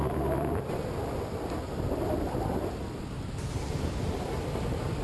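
Wind buffeting a harness-mounted camera's microphone in paraglider flight: a loud, steady rush of wind noise, heaviest in the low end.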